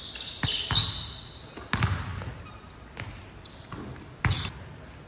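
Basketball bouncing on a hardwood court in irregular thumps, with short high-pitched sneaker squeaks from players moving on the floor.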